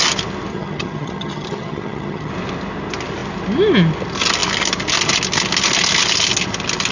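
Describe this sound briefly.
Cookie packaging crinkling and rustling in irregular bursts as it is handled and opened.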